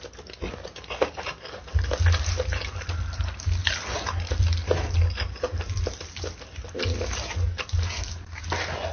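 Close-miked eating sounds: chewing a mouthful of spicy webfoot octopus rice, and a wooden spoon stirring the saucy rice in its bowl, a dense run of wet clicks and scrapes.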